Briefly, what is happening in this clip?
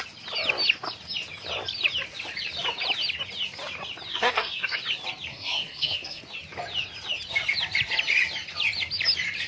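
Backyard chickens clucking as they feed, over a dense, continuous high-pitched chatter of short calls.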